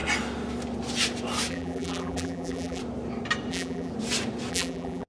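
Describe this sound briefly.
Short scrapes, creaks and rustles as men strain on a long breaker bar against a seized control-arm joint, over a steady low hum.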